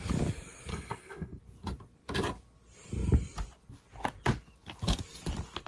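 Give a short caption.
Hard plastic being handled: a DVD player and a two-disc DVD case, with a run of sharp clicks, taps and rattles over rustling.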